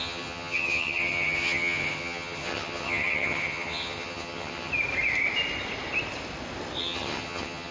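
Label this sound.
bird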